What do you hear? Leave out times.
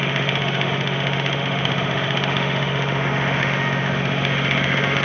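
Fishing boat's engine running steadily at an even speed, heard from aboard the boat.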